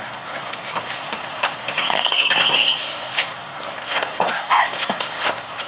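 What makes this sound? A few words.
songbird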